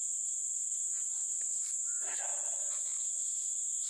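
Steady high-pitched drone of insects, with a short call about two seconds in.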